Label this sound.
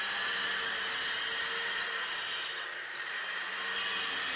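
tile cutter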